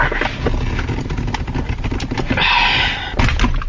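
Chevy Colorado's stock shift knob being pulled off the automatic shift lever: small clicks and rubbing of plastic under a hard pull, then a sharp clack about three and a half seconds in as the tight-fitting knob comes free.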